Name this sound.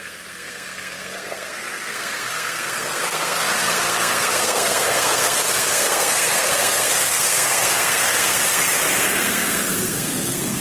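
off-road vehicle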